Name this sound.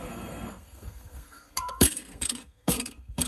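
pipe fitting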